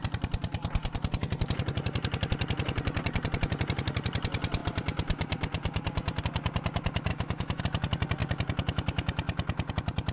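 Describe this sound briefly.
Kubota ZT 180 single-cylinder diesel engine running, its exhaust giving a rapid, even train of sharp pops.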